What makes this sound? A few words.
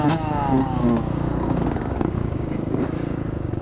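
motorcycle engine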